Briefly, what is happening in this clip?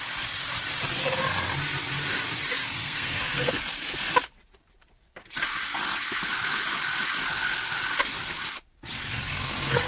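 Cordless drill spinning a soft brush attachment, scrubbing foamy cleaner into a textured floor mat. The drill runs in four bursts with short stops, with a faint steady motor whine. After the last burst come fainter, irregular rubbing sounds of the mat being wiped by hand with a cloth.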